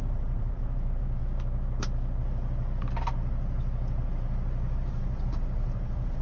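Kenworth T880's Cummins diesel engine running with a steady low drone, heard inside the truck cab. A couple of brief sharp ticks come about one and a half and three seconds in.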